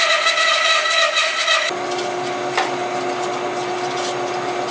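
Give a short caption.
Bandsaw running steadily with a hum.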